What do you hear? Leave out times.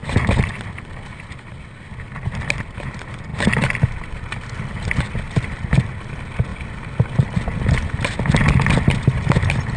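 Mountain bike ridden over rough trail: irregular knocks and rattles from the bike over a low rumble of tyres on dirt. It comes in heavier patches.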